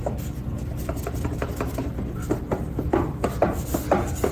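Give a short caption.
Pane of picture-frame glass being wiped clean by hand.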